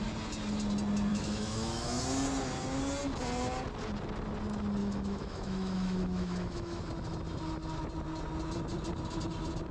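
Yamaha Banshee 350's two-stroke twin engine running under way. The revs climb for about two seconds, drop away sharply about three and a half seconds in, then hold steady at part throttle.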